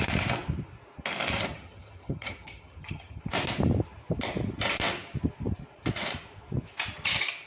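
Stick (MMA) welding arc crackling in a string of short, irregular bursts as the electrode is struck again and again to tack a corner joint of square steel tubing.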